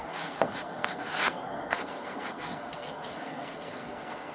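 Rustling and rubbing of clothing against a body-worn camera's microphone as the wearer moves: a run of short scrapes in the first two seconds, the loudest about one and a half seconds in, then fainter rustling.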